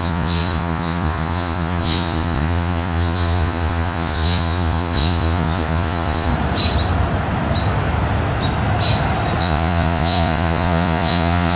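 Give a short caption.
Outdoor ambience: a steady hum of distant traffic.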